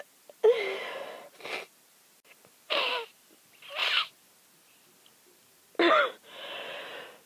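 Sneezes being stifled by a person with a head cold. There are sharp held-back sneezes about half a second in and about five and a half seconds in, each trailing off into a breathy exhale, with short wheezy gasps in between.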